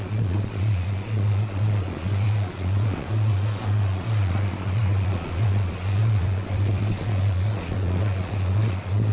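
Motorboat running at speed: rushing water from the hull and wake, with wind buffeting the microphone, over a low hum that swells and dips about twice a second.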